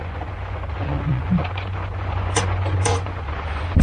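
Rain pattering on the roof of a cargo-trailer camper, heard from inside over a steady low hum, with scattered sharp taps in the second half and one heavy thump right at the end.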